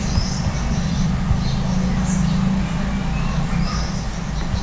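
Steady low background hum with faint, scattered high chirps.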